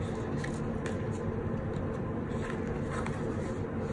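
Steady low room hum with a few faint ticks and rustles of paper sticker sheets being handled.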